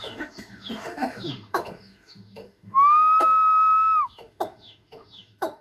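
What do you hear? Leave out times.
Male watercock calling.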